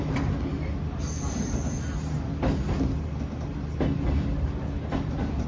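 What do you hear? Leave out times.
Electric commuter train pulling away and accelerating.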